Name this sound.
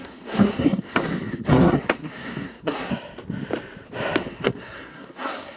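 breathing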